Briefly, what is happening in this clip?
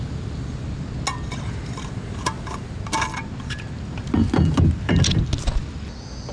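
Kayak paddling.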